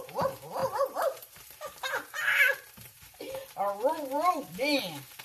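A woman's wordless vocal sounds and laughter, over corned beef hash sizzling in a frying pan as a spatula stirs it.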